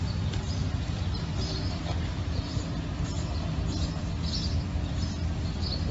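Outdoor ambience: a steady low rumble with short, faint high-pitched chirps scattered through it about every half second to second.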